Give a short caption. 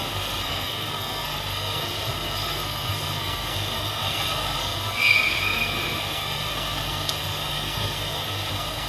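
Ice hockey rink during play: a steady low hum with a slow pulse under faint, indistinct rink noise.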